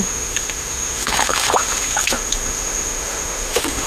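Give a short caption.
Hand splashing and dabbling in shallow stream water, in short separate splashes. A few short pitched calls that bend up and down come through.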